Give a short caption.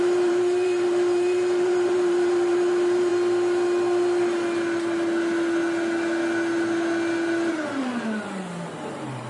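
A 1997 Hoover Turbopower U1060 upright vacuum cleaner running with a loud, steady howl; the owner says the machine needs a service and its cooling fan some work.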